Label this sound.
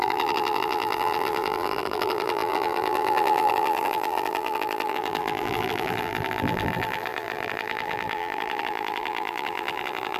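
RC car engine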